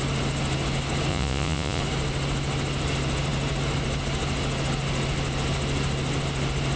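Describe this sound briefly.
Helicopter in cruising flight heard from inside the cabin: a loud, steady low drone of engine and rotor that does not change.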